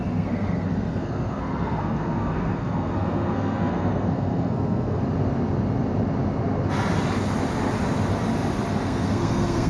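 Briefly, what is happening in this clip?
Biesse Rover A CNC router spindle whining at a steady high pitch.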